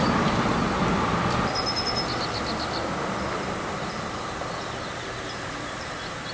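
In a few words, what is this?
traffic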